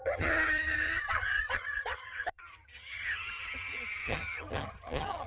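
Two cats yowling at each other in a standoff: a long, wavering, high cry begins about halfway through, with a few low thumps near the end. Before it comes a high, squeaky, voice-like sound.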